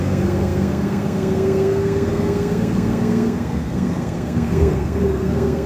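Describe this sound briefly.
Bus engine and road noise heard from the driver's cabin while the bus drives along.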